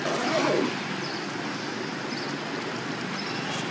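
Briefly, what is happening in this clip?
Steady outdoor background hiss.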